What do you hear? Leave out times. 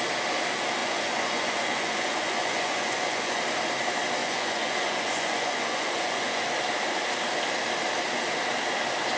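Food frying in oil in a nonstick pan, a steady sizzle throughout.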